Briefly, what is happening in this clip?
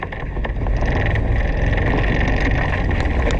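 Wind buffeting the microphone and water rushing past a Hobie Cat 16 catamaran under sail: a loud, steady, deep rumble with many small knocks and slaps throughout.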